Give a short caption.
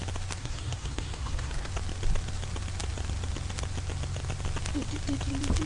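Steady low electrical hum with scattered clicks and rubbing from a webcam microphone being handled.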